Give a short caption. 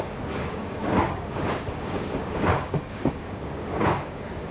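Train wheels clicking over rail joints, heard from inside a passenger coach.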